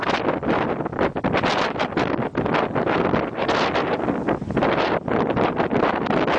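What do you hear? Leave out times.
Wind buffeting the microphone of a camera moving fast downhill, a loud gusting rush that surges and dips throughout, mixed with the scrape of snowboards carving over snow.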